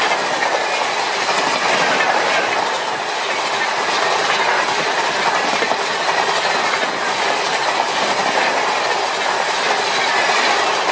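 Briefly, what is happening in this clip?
Train horn blowing.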